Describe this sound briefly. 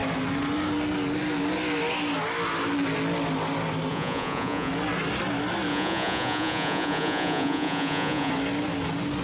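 Dirt super late model race cars' V8 engines running hard around a dirt oval: a loud, continuous engine drone that wavers in pitch and swells a little as cars pass.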